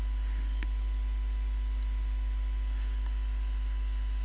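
Steady low electrical mains hum, with a single faint click about a second in.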